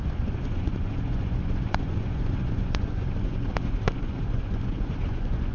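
Harley-Davidson Road King Special's V-twin engine running steadily at highway cruising speed, with the rush of road and wind noise. A few sharp clicks come through in the middle of the stretch.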